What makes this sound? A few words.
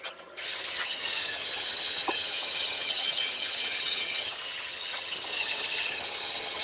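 power tool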